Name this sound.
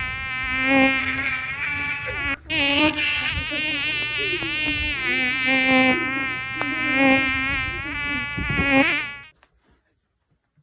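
boy's voice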